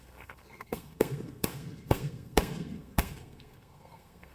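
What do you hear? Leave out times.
Boxing gloves smacking into focus mitts.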